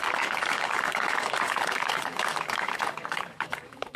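A crowd clapping after a kick lands, a dense patter of hand claps that thins and dies away over about four seconds.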